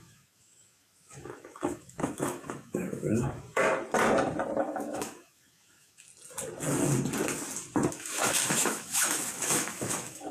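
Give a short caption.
Plastic shrink wrap being cut and pulled off a cardboard board-game box.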